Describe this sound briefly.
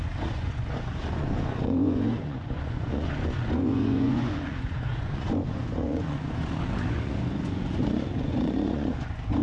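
Off-road motorcycle engine revving up and down as it rides a trail.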